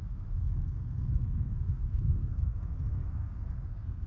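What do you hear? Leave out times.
Wind buffeting the microphone: a loud, uneven low rumble that swells and eases, with a few faint clicks.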